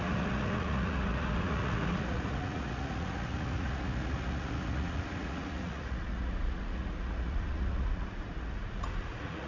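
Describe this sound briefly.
Car engine and tyre noise while driving.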